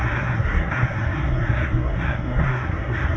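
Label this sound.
bird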